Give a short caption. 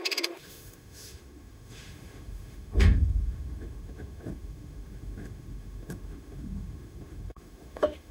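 Light desk-work handling sounds of pencil, ruler and paper: scattered small scrapes, taps and clicks.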